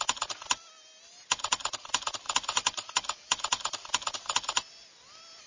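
Three bursts of fast, sharp clicking, about ten clicks a second, from hand-tool work on a light-gauge steel wall frame. Birds sing faintly between the bursts and after the clicking stops, a little before the end.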